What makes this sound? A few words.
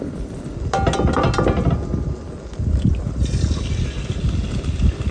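frying egg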